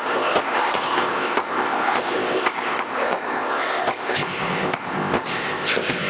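Meat cleaver chopping goat meat and bone on a wooden log chopping block: sharp, uneven chops, roughly two a second, thinning out near the end.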